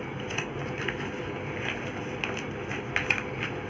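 Small plastic packet of baking soda being handled and opened: a scattering of soft crinkles and clicks over a steady room hiss with a faint hum.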